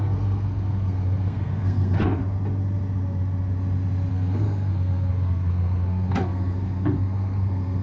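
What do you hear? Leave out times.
Komatsu PC200-8 hydraulic excavator's diesel engine running steadily under working load, with a dozen or so sharp clanks and knocks scattered through it as the machine works.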